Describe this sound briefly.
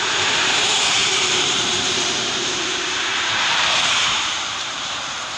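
Road and tyre noise of a car driving at highway speed.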